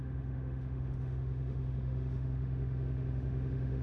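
Kenworth W900L semi truck's diesel engine running steadily as the truck drives, heard from inside the cab: a low drone that grows slightly louder.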